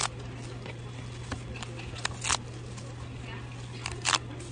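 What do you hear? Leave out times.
Paper pull-tab tickets being torn open and handled by hand: a dozen or so short, sharp paper snaps at irregular intervals, with rustling in between, over a steady low hum.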